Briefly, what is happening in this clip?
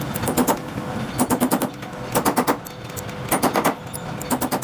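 Quick runs of sharp metallic taps and clicks from a goldsmith's hand tools working gold at the bench, several strikes at a time with short irregular pauses between the runs.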